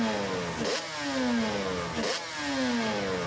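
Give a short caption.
Honda NSR500 two-stroke V4 race engine held on stands while its throttle is blipped over and over.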